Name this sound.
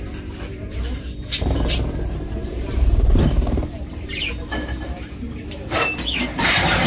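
parakeet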